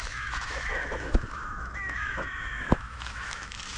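A bird gives harsh, slightly falling calls, once about a second in and again from about two seconds in, over a steady low rumble. Two sharp knocks, the loudest sounds, come about a second and a half apart.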